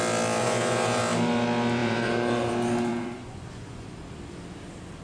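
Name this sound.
ship horn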